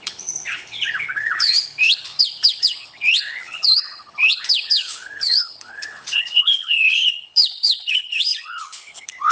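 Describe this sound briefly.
White-rumped shama calling continuously: short rising and falling whistled notes broken up by bursts of rapid, harsh chattering. These are a female shama's calls of the kind used to stir a male to sing.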